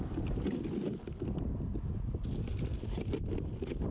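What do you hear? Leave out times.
Wind buffeting the microphone in a steady low rumble.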